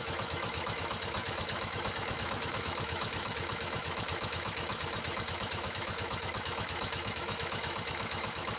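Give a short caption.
Outrigger fishing boat's engine running steadily at idle, heard from on board, with no change in speed.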